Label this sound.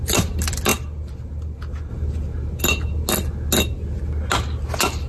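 hatchet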